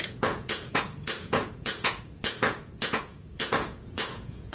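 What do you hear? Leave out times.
Hand hammer striking red-hot leaf-spring steel on a steel post anvil.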